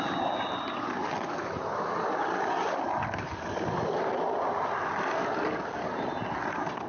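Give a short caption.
Skateboard wheels rolling on the concrete bowl.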